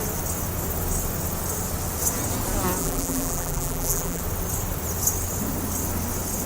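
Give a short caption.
Steady high-pitched insect chorus.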